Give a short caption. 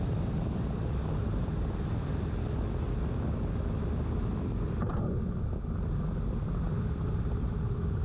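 Single-engine light taildragger on landing: heavy wind rush over the wing with the piston engine throttled back.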